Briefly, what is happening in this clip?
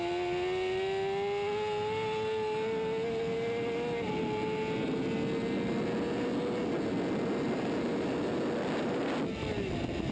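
Honda sportbike engine at racing speed with wind rushing past the onboard camera.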